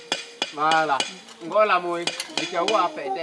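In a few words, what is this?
knife scraping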